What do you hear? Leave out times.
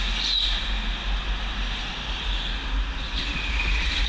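Go-kart running hard around an indoor track, recorded on board: a constant low rumble from the kart.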